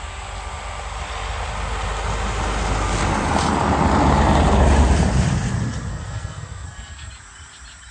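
A vehicle passing by: a broad rushing engine-and-tyre noise that swells for about five seconds, peaks, then fades away over the next two or three.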